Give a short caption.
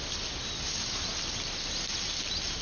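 Wild boar piglets moving through grass.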